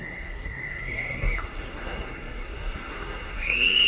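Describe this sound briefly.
Beach ambience: small waves washing on the sand, with wind on the microphone.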